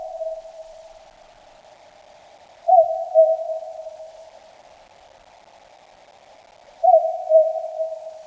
Sound effects > Animals
BIRDOwl Boobook Calls v01
recording of hte boobook owl that frequents our backyard in SA. It has been cleaned and treated.
SouthAustralia, Amb, bird, owl, Australia, bird-call, boobook, nature, Night